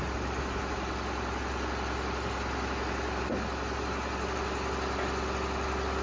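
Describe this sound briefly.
A hook-lift lorry's diesel engine runs at raised speed to drive the hydraulic arm pulling the loaded fruit bin onto the truck, with a steady whine and a few sharp metal clanks.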